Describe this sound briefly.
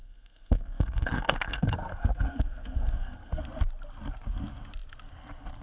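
Underwater surge churning over a shallow reef, heard from a submerged GoPro Hero3 Black: a low rushing rumble full of clicks and crackles from aerated, bubbling water. It swells and eases in waves.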